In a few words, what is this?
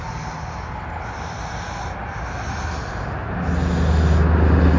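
diesel locomotive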